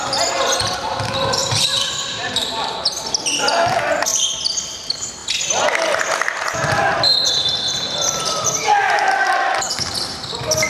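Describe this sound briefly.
Basketball bouncing on the sports-hall floor as players dribble during a game, with voices calling out across the hall.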